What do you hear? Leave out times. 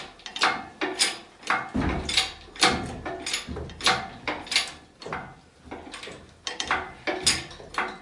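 Scattered metal knocks and clunks from the Land Rover's 2.25-litre diesel engine and its hoist chain as the hanging engine is worked free and lifted on a shop crane.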